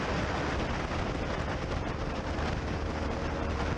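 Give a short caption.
Motorcycle engine running hard at speed under heavy wind rush over the microphone, its note climbing and dropping back several times as the rider works through the gears.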